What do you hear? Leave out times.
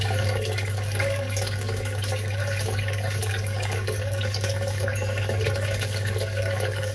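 Water pouring steadily into water, like a running tap, over a steady low hum.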